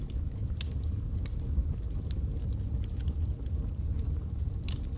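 Wood fire burning in a fireplace: a steady low rumble of flames with scattered sharp crackles and pops from the burning logs, one louder pop about four and a half seconds in.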